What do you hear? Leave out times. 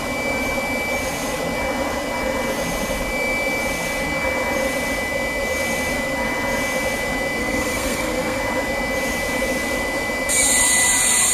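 Automatic FPC die-cutting machine running: a steady mechanical hum with a thin high whine.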